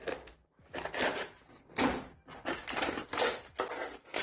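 Utility knife slitting the packing tape of a cardboard shipping box: a string of short scraping, ripping strokes with the cardboard rustling under the hand.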